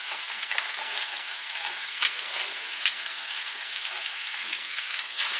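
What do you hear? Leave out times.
Vegetable chow mein noodles frying in a steel wok over a wood fire: a steady sizzle as they are stirred, with scattered sharp clicks.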